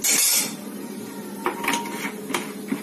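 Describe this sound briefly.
Metal spatula clinking and scraping around an oiled karai (wok), spreading the oil over the pan so the fish won't stick.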